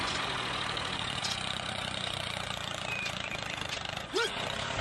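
Small motor of a DIY mini toy tractor running steadily. About four seconds in there is a short squeaky chirp that rises and falls.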